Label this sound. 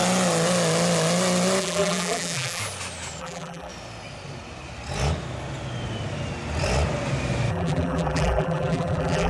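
diesel truck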